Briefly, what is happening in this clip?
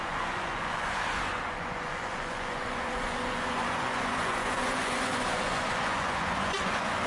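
Road traffic: cars and a motorbike driving past on a city street.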